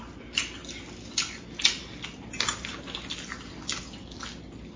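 Mouth sounds of eating spaghetti: quiet, wet smacks and clicks at uneven intervals, about eight in all, over a low steady hum.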